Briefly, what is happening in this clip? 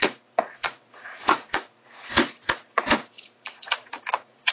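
Small magnetic balls clicking as they snap onto a magnetic-ball model: sharp single clicks at uneven intervals, some loud.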